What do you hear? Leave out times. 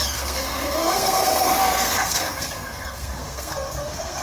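Radio-controlled speedboat's motor whining across the water.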